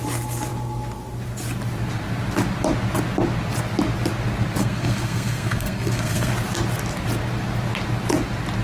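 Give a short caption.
Hands squishing and stretching matte slime, glue slime thickened with cornstarch, making scattered faint sticky clicks and pops over a low steady hum.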